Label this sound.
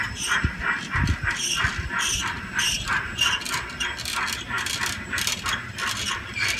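model train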